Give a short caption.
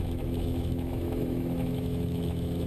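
Twin engines of a Piper Seneca II heard inside the cockpit during a touch-and-go.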